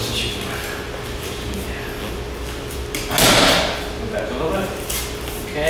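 A punch lands once on a handheld padded strike shield about three and a half seconds in: a single sharp smack that rings briefly in the hall.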